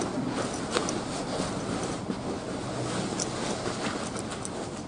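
Nylon sleeping bag rustling and scraping on concrete as someone shifts inside it, with a few faint clicks.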